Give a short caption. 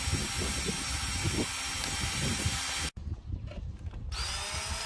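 Cordless drill running as it drills into the base of an upturned basin bowl.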